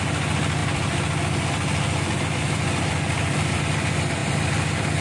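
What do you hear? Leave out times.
Band sawmill running steadily, its blade cutting lengthwise through a small teak log: a constant low machine hum under a sawing hiss.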